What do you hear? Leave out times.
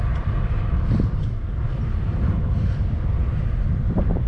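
Strong wind buffeting the camera's microphone as a low, steady rumble while riding a bicycle into a headwind.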